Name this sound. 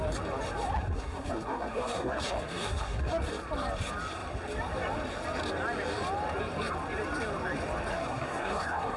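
wind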